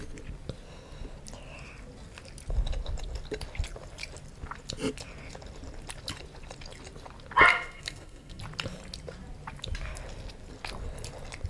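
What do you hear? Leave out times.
Two people biting into and chewing momos close to a microphone: soft wet chewing and small mouth clicks throughout, with a few brief louder sounds now and then.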